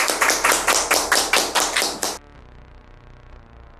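Hands clapping quickly in a small room, about six claps a second, stopping abruptly about two and a half seconds in. After that only a faint low background remains.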